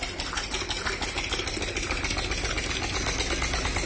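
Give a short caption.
Cow being milked by hand: milk squirting in quick rhythmic streams into a steel bucket of frothy milk, over a steady low engine hum.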